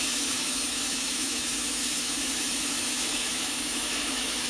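Hot air rework station blowing a steady hiss of hot air onto a circuit board, melting the solder on a micro switch to desolder it, with a low steady hum underneath.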